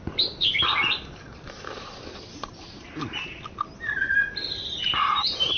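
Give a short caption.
Songbirds chirping in quick repeated runs of short notes, with a lower cooing call now and then. Scattered sharp clicks and crunches from chewing run through it.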